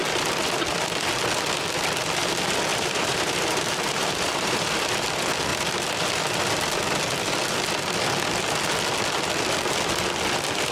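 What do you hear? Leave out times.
Quarter-size hail pelting a moving vehicle's roof and windshield, heard from inside the cab as a dense, steady clatter.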